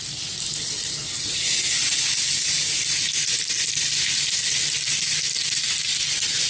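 Coated stuffed pomfret sizzling as it shallow-fries in hot oil in a frying pan, with scattered crackles. The sizzling grows louder about one and a half seconds in, as a second fish is laid into the oil.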